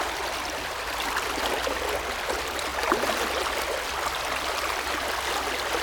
river Drava, Loka - river flow, walking
Starše, Slovenia, 28 September 2014, 13:10